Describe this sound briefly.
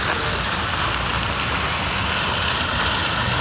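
Fountain jets spraying and splashing into a reflecting pool.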